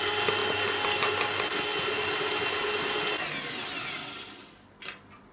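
KitchenAid Artisan stand mixer running steadily with a whine as its wire whisk beats cake batter. About three seconds in it is switched off and the whine falls away as it spins down, followed by a light click.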